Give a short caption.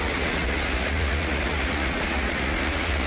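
Steady rushing noise of wind and sea on a moving ship's deck, with wind buffeting the microphone as a constant low rumble.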